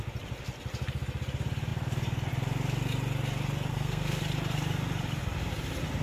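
Small motorcycle engine running while riding. It gets louder about a second in and swells again near the end.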